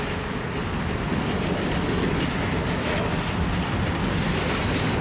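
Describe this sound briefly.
Freight boxcars being shoved slowly in reverse, their steel wheels giving a steady low rumble along the rails, with a few brief sharper clicks.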